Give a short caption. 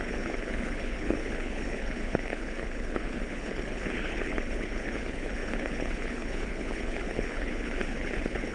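Steady hiss and crackle of an old 1930s optical film soundtrack, with scattered faint clicks and no other sound standing out.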